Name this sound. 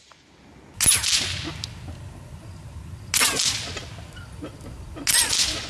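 air rifle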